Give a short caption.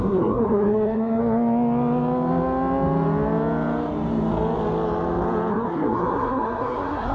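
Sport motorcycle engines accelerating hard through the gears, the pitch climbing and dropping back at each upshift, several times over.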